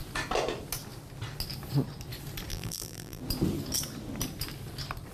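Poker chips clicking together as a player handles his chip stacks: scattered sharp clicks, about two a second.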